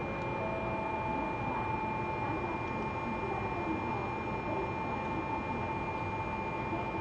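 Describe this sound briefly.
Steady interior noise of a Senboku Rapid Railway electric commuter train car.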